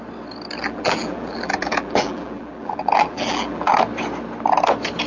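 Scissors cutting a sheet of white paper: a run of short crisp snips, roughly one a second, starting about a second in.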